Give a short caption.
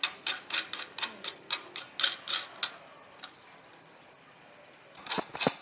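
Sharp taps on wood at woodworking, in runs.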